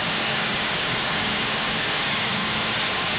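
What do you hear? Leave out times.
5XZ-6 gravity separator running while sorting palm kernels from shells: a loud, steady noise from its air blower and vibrating deck, with a faint low hum.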